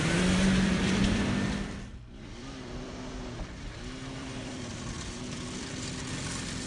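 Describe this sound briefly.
1979 Ski-Doo Everest 500 snowmobile's 500cc Rotax two-cylinder two-stroke engine idling steadily.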